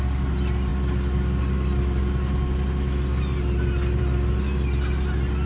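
Massey Ferguson 8690 tractor's six-cylinder diesel running steadily under ploughing load, heard from inside the cab, with a steady whine over the engine drone.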